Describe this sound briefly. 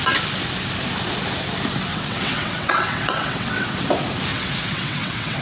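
Eel pieces and shredded lemongrass sizzling as they are stir-fried in a metal wok, with a metal spatula scraping and clacking against the pan.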